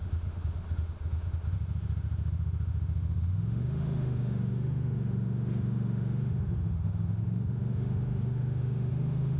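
2006 Ducati Monster 620's air-cooled L-twin engine running at low revs with an uneven note while creeping between cars, then rising in pitch about three seconds in and holding a steady higher note as the bike accelerates into the open lane.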